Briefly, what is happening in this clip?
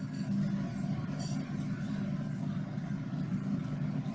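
Steady low rumble like road traffic, played as a sound cue over the theatre's speakers during a blackout.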